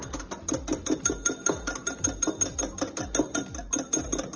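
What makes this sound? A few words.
whisk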